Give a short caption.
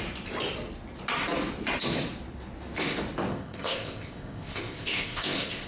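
Crossover Symmetry resistance bands being unhooked from the wall anchor and re-clipped at the low anchor.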